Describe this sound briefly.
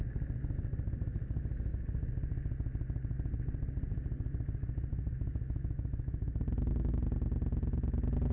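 Kawasaki Vulcan 1600 Nomad's V-twin engine under way.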